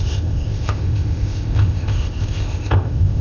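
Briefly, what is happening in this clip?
Thin blocks of reformed gym chalk crunching and snapping as they are crushed in the hands, a steady stream of dry crackles with sharp snaps, over a steady low hum.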